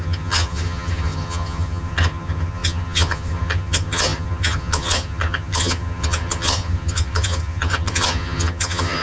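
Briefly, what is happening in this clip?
Ratcheting wrench clicking as it turns the rear chain adjuster bolt on a Suzuki V-Strom 1000's swingarm to set chain slack.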